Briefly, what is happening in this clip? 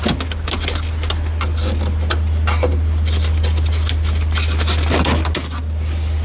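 Small screwdriver prying at the plastic retaining tabs of a car's dashboard air vent, with scattered clicks and scrapes of hard plastic.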